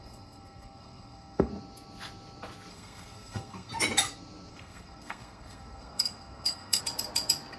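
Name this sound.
glass straw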